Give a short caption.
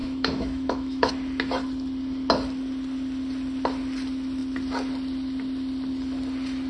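A spatula knocking and scraping against a wok as scrambled eggs are stirred.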